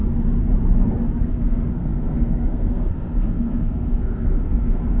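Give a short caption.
Elizabeth line Class 345 electric train running between stations, heard from inside the carriage: a steady low rumble of wheels on track with a faint steady hum.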